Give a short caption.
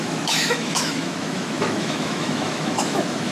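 Bulldozer back-up alarm beeping at a steady pace over the continuous noise of heavy machinery running on the beach.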